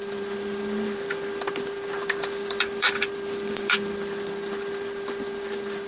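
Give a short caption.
Scattered small clicks and taps of a screwdriver working the terminal screws of a heating programmer's wall backplate as the wires are loosened and pulled free.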